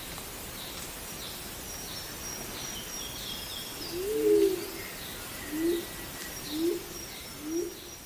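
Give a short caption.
Forest birds calling.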